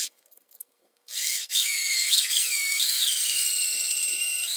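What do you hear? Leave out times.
Cordless drill with a small bit boring a pilot hole through a metal mirror rail.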